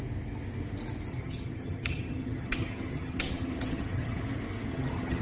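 Mustard seeds in hot oil in a pan, giving a few scattered sharp pops as they begin to splutter, over a faint steady hum.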